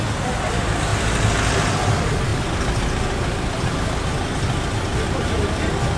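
Street traffic noise: a steady low rumble of a city bus and cars idling in a blocked street, with indistinct voices mixed in.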